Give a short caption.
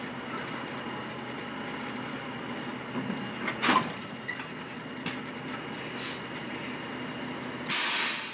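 Semi-truck tractor's diesel engine idling steadily with a held whine.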